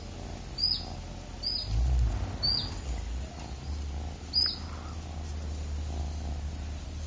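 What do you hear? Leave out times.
Cat purring steadily, a low rumble, as it is stroked.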